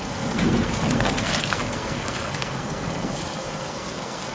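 Steady rush of creek water, with a few small splashes about a second in from a hooked steelhead at the surface.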